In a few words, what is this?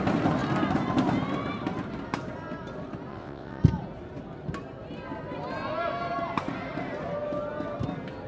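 crowd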